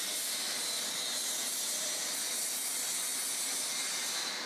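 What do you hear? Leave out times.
BOPP tape coating machine running: a loud, steady hiss over a faint even hum.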